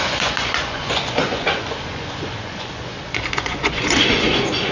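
Small metal clicks of a wristwatch and its loose bracelet links being handled and set down on a counter: three sharp clicks within the first second, a few lighter ones, then a quick run of clicks about three and a half seconds in.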